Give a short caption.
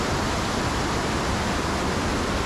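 Waterfall pouring into a rock grotto: a loud, steady rush of falling water.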